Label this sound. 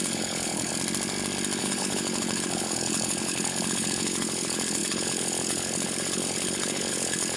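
chainsaw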